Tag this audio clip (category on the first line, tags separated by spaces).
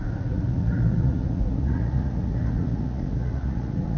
Soundscapes > Nature
Dendrophone field-recording